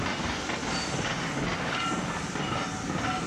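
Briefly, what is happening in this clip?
Class 303 electric multiple units running slowly over station pointwork: wheels clattering over rail joints.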